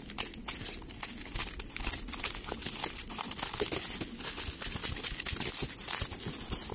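Yellow plastic postal mailer slit with a box cutter and torn open by hand: irregular crinkling and crackling of the plastic wrap and tape.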